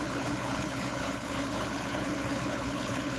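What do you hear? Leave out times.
The diesel engines of a Massey Ferguson 240 and a New Holland Ghazi tractor running hard and steady under full load, chained back to back in a tug-of-war. The engine note stays at an even pitch throughout.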